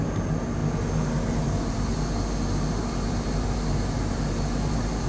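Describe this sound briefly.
HüllerHille NBH 170 CNC machining center running: a steady mechanical hum with high whining tones.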